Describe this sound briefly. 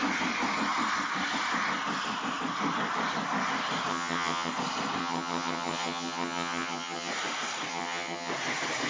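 LMS Royal Scot class 46100, a three-cylinder 4-6-0 steam locomotive, chuffing past with a train, its exhaust beats coming in quick succession over a steady hiss of steam. It grows louder as it draws near.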